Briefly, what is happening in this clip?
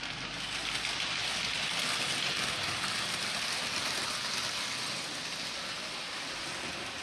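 HO-scale model trains running along the track, a steady rattle of wheels and motor.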